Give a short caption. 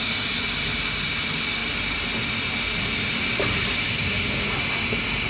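Handheld fiber laser welder welding 3 mm aluminium sheet.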